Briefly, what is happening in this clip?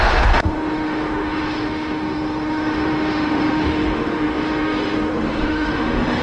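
Boeing 787-9 airliner's Rolls-Royce Trent 1000 jet engines heard from the ground as it climbs away after takeoff: a steady distant rumble with gusty low bursts.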